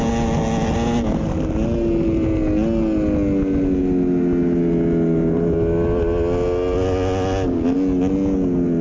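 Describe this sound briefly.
Onboard sound of a Ducati Panigale V4 road bike's V4 engine lapping a track at speed.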